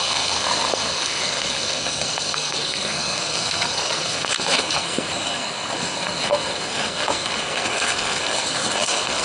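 Hooves of a ridden horse on grass: irregular soft thuds and clicks, the sharpest about four and a half seconds in.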